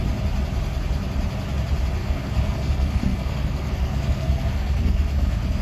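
1970 International Scout engine idling steadily, with its oil pressure still low and only slowly coming up.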